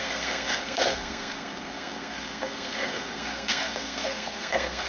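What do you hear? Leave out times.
Stainless steel ladle stirring and scooping simmering sauce in a saucepan, clinking against the pot several times.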